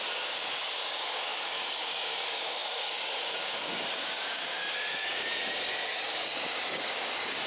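Distant Boeing 747-400 jet engines running at the runway end, a steady rushing noise. About three and a half seconds in, a whine rises in pitch and then holds high as the engines spool up for the takeoff roll, and the noise gets a little louder.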